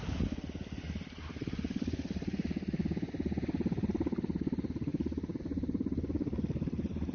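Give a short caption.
Wind buffeting the microphone, giving a steady fluttering low rumble.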